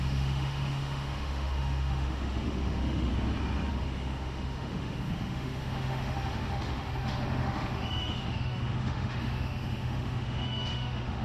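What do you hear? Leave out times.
Train running through the rail corridor: a steady low hum that shifts pitch in steps, over a background hiss.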